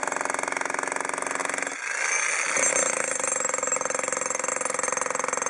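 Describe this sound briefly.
Arksen 1500W electric demolition hammer running with its chisel bit driven into a concrete slab, breaking it up. It hammers steadily, with a few short breaks as the bit is lifted and reset.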